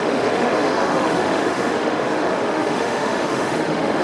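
Steady background noise of an indoor shopping mall concourse, an even wash of sound with no distinct events.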